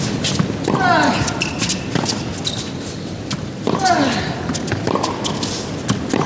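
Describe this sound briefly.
Tennis rally on an indoor court.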